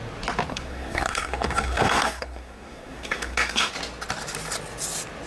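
Clear plastic packaging insert and cardboard box being handled: scattered light clicks, taps and rustles.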